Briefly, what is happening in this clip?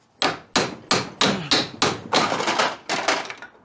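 Hammer blows on a stuck VW Beetle pedal held in a vise, driving the pedal off its shaft.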